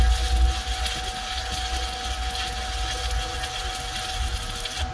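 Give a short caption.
Stick-welding arc, likely from a 7018 electrode on a Titanium Unlimited 200 welder.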